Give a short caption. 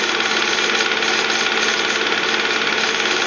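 Movie projector running: very loud, steady mechanical noise, a fast, even rattle of the film mechanism over the steady hum of its motor.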